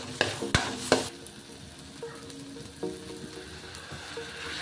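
Metal ladle scraping and knocking against a wok as sliced shallot, ginger and red chili fry in oil, with a light sizzle underneath. The strokes come thick in the first second or so, then thin out to a few light scrapes.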